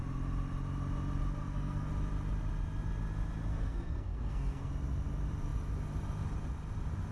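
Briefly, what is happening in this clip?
Triumph T100's parallel-twin engine running under way. The note climbs.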